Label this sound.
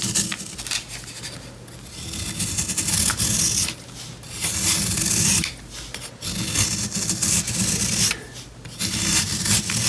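knife scraping chalk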